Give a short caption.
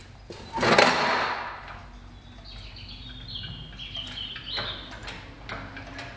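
Hydraulic engine crane being worked by hand to hoist a car engine.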